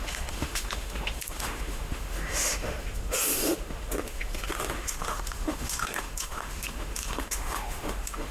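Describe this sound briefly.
Close-miked mouth sounds of a person eating braised pork: chewing and biting.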